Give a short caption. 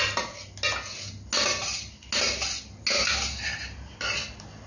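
Coconut milk poured in a stream into a glass bowl.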